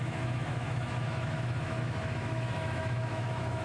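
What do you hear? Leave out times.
Diesel freight locomotives working a train, a steady low engine drone with a high whine held over it.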